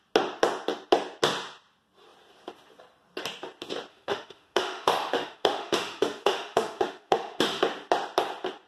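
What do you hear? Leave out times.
Metal taps on tap shoes striking a wooden floor in quick runs of riffs.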